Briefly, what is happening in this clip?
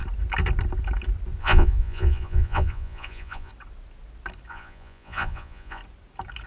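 Canoe under way on choppy water: water splashing and slapping against the hull in irregular knocks and splashes.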